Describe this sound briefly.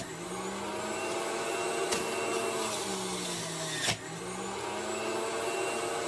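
Magic Bullet Mini Juicer's electric motor running loudly under load.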